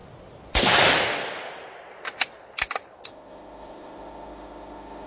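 A single shot from a Savage Model 93G bolt-action rifle in .22 Magnum (.22 WMR), its report dying away over about a second. About a second and a half later comes a quick run of five metallic clicks as the bolt is worked to eject the case and chamber the next round.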